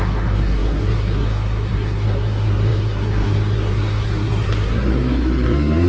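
Kawasaki Ninja sport motorcycle engine running steadily at low revs, then revving up with a rising pitch about five seconds in.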